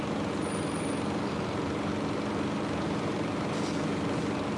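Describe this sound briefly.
Steady low background hum with no speech.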